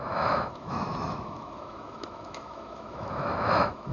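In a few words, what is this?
breathing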